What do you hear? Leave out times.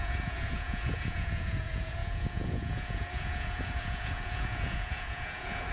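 Electric fishing reel winding in line from depth: one steady, slightly wavering whine over a low rumble, as a hooked cod is brought up.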